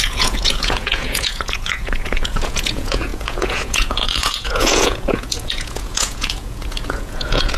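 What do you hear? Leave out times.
Crayfish shells cracked and peeled by hand, mixed with crunchy biting and chewing of the crayfish. A steady run of small cracks and clicks, thickening into denser crackling a few times.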